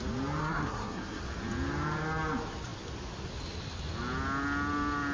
Märkische Schweiz, Dinosaurs roaring
Early that morning a prehistoric atavism woke me up. Dinosaurs, right here, out on the meadows.
Müncheberg, Germany